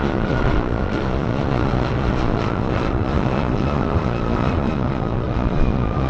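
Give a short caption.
Airbus A330-200 jet climbing out overhead after takeoff: a steady engine roar with a whining fan tone that slowly falls in pitch as the plane passes and moves away.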